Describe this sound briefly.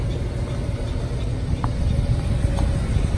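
Engine of a 2003 Chevy-chassis Collins small school bus idling steadily, a low, even drone.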